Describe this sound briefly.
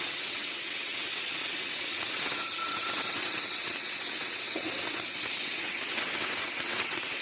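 Oxy-fuel cutting torch on a rail-mounted track carriage hissing steadily as its oxygen jet cuts through thick iron plate.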